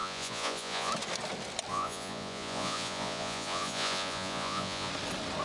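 Heavy rain and waterfall spray pouring onto a vehicle's windshield and roof: a steady rushing hiss with scattered sharp taps of drops hitting. Short chirps repeat about once a second over it.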